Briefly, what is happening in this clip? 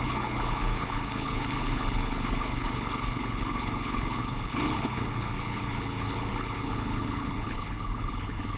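Suzuki DR-Z400's single-cylinder four-stroke engine running as the bike rides a gravel road, heard from a camera worn by its rider, over a steady rushing noise.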